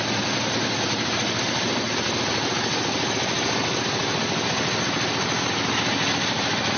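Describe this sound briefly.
Belt-driven stone crusher and its stationary engine running steadily as rock is fed in, with an even, unbroken mechanical noise.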